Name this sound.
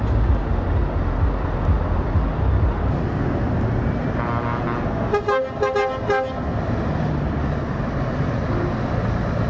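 truck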